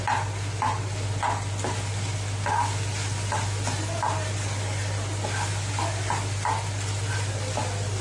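Metal fork stirring and tossing cooked rice with vegetables in a nonstick pan. The fork scrapes and knocks against the pan with irregular sharp clicks, roughly one every half second to second, over a faint steady hiss.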